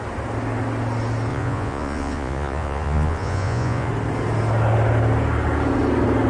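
Douglas C-47 Dakota flying low overhead on its twin radial engines, a steady low propeller hum that grows louder through the pass.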